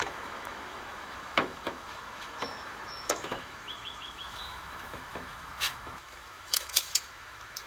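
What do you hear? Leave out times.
A circular saw, not running, being handled and set on a ribbed plastic septic riser.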